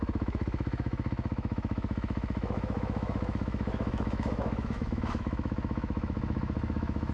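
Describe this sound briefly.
Dirt bike engine running as the bike is ridden at low speed, heard up close from the rider's helmet, with a steady rapid pulsing.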